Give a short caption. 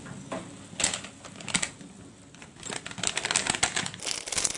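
Coconut milk with scrambled egg simmering in a frying pan, its bubbles popping in a fast, irregular crackle that swells and fades.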